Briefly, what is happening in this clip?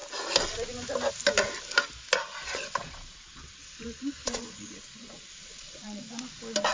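Sliced onions frying and sizzling in oil in a metal pan, with a metal spoon stirring and scraping against the pan in sharp clinks; the clinks come thick and fast later on.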